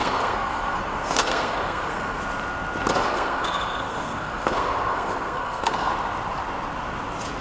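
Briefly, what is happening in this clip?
Tennis ball bouncing on a hard court a few times.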